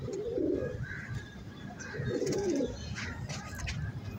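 Domestic pigeons cooing faintly: two low, wavering coos, one at the start and another about two seconds in.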